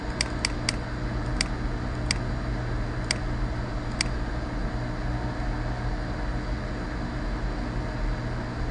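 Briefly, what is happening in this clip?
Computer mouse clicking about a dozen times, several in quick double-click pairs, over a steady hiss and hum of computer fan and microphone noise.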